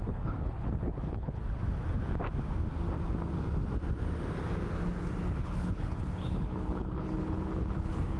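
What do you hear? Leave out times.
A motorcycle riding through traffic: wind rushing over the microphone on top of a low engine and road hum.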